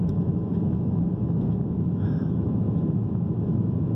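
Jet airliner in flight heard from inside the passenger cabin: the steady low noise of engines and rushing air, with a faint thin steady tone above it.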